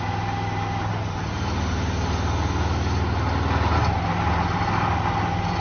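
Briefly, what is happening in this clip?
An engine runs steadily under load behind a hydraulically actuated asphalt spray bar.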